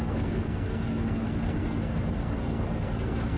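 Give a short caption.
Diesel locomotive engine running steadily: a constant hum over a low rumble that holds without change.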